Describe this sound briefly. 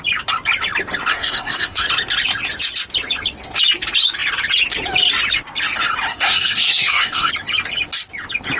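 Budgerigars chattering and squawking, a busy, continuous mix of quick chirps, warbles and clicks.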